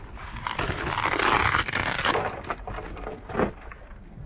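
Handling noise from a bundle of fishing rods as its strap is pulled open: a tearing rush lasting about a second and a half, typical of a hook-and-loop rod band, then scrapes and a few light knocks as the rods are handled.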